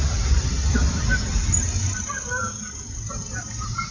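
A high, thin buzzing trill from an insect, starting about two seconds in and lasting nearly two seconds, steady in pitch with a fast pulsing beat.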